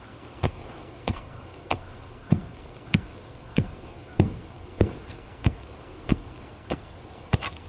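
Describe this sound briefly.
Homemade hand tamper pounding red clay soil in a footing trench.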